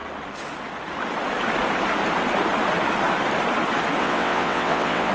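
River water rushing over shallow rapids, a steady rush that grows louder about a second in.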